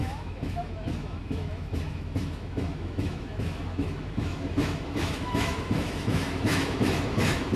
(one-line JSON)
{"title": "Riomaggiore, train tunel towards Corniglia - regional train ride", "date": "2014-05-16 18:26:00", "description": "recording out of the open window of a train ride between Riomaggiore and Corniglia. the volume of the clatter changes rapidly as the walls of the tunnel come closer and farther away from the train.", "latitude": "44.11", "longitude": "9.73", "altitude": "106", "timezone": "Europe/Rome"}